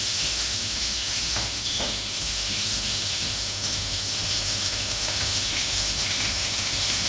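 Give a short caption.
Masala-coated whole fish shallow-frying in hot oil in a nonstick frying pan: a steady sizzling hiss with a few faint crackles.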